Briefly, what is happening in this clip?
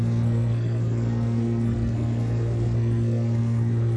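Aircraft engine noise heard from inside the cabin in flight.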